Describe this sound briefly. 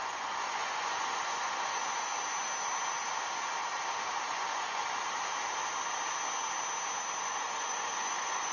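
CNC router spindle running at full speed, a steady high whine over hiss, as its bit carves a design into foam board.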